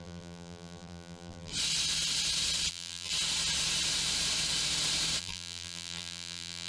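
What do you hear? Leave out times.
Air suspension on a Volkswagen Golf GTI Mk1 letting air out of its bags to lower the car.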